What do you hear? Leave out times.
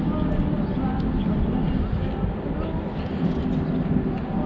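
Outdoor ambience of indistinct voices over a steady low rumble.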